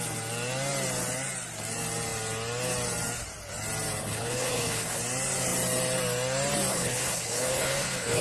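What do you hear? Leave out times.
STIHL two-stroke brush cutter with a metal blade running at high speed through long grass.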